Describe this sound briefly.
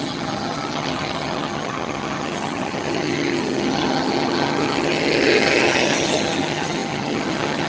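Busy city road traffic passing at a roundabout, a continuous rushing of engines and tyres.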